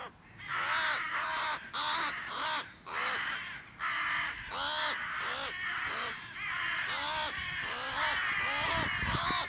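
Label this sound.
crow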